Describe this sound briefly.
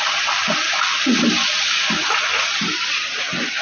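Battered snacks deep-frying in a kadai of hot oil, a steady sizzle as they are stirred and turned with a slotted spoon.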